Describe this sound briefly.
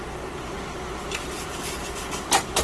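Steady low background hum with light clicks and taps of hand tools working on a circuit board.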